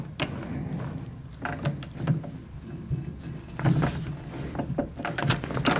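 Light, scattered metallic clicks and knocks as a steel bar is set in a three-jaw lathe chuck and the chuck is turned by hand.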